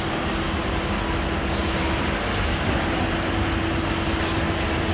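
Fifth-generation Peak Tram funicular car running, a steady rumble with a faint steady hum.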